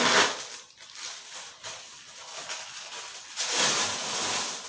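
Plastic wrapper of a sanitary pad rustling and crinkling as it is opened and the pad unfolded, in two stretches: a short one right at the start and a longer one from about three and a half seconds in.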